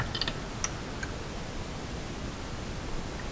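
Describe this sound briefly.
Bench-mounted lever shear cutting sheet metal in short bites: a scatter of light clicks and ticks.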